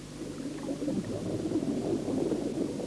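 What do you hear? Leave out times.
Underwater bubbling and rumbling from a scuba diver's exhaled breath, in two surges.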